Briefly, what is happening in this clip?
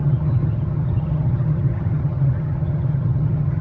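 Steady low rumble carries through.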